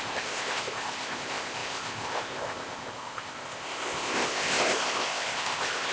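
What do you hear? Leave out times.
Sea waves washing in.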